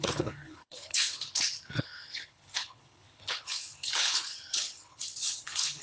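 Clear plastic phone packaging being handled and pulled out of a cardboard box: a run of short, irregular crinkles and rustles.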